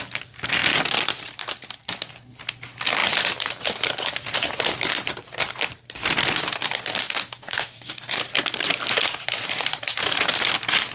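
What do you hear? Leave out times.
Sheet of Christmas wrapping paper rustling and crinkling in irregular bursts as it is handled and folded around a present, with brief pauses between handlings.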